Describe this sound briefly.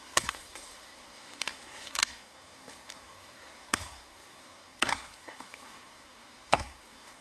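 Axe chopping wood.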